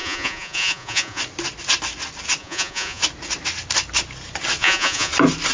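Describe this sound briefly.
Stiff brush dabbing oil finish into the routed letters of a hardwood sign: quick, irregular taps and rubbing of bristles on wood, coming in clusters.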